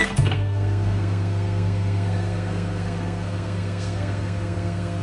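LG All In One convection microwave oven starting with a brief beep and click, then running with a steady low hum.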